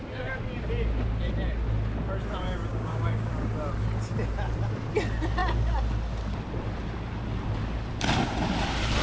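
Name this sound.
splash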